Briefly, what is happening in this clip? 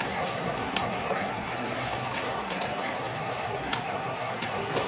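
Inside a moving Scania K320UB city bus: the steady drone of its engine and tyre noise, with frequent light clinks and rattles from the body's fittings throughout.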